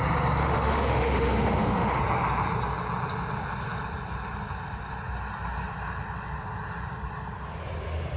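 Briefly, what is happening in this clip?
Semi-trucks hauling tank trailers driving by on the road, engine and tyre noise.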